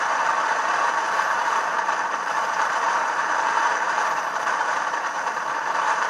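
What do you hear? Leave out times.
Steady rushing roar of freefall wind from skydiving footage, played back through small computer speakers, so it sounds thin and without bass.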